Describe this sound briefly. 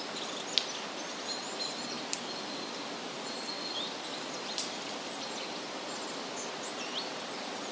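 Steady outdoor background noise, with short high bird chirps scattered throughout and a few sharp clicks.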